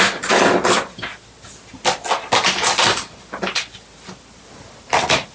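Stamping supplies being handled on a craft table: three short clusters of clicks and knocks as items are picked up, moved and set down.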